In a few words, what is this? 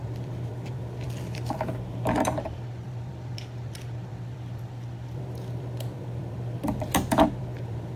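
plastic packet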